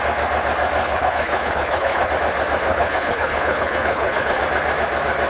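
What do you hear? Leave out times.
Honda VTX 1800's large V-twin engine idling steadily.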